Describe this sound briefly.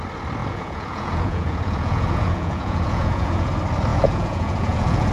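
Mack diesel engine of a 1973 Mack grain truck idling steadily.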